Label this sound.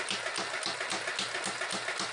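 dart blaster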